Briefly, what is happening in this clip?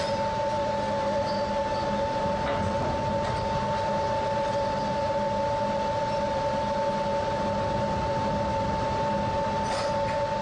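Fishing trawler's deck winches running steadily as the trawl is shot, a constant high two-note whine over a dense rumble and wash.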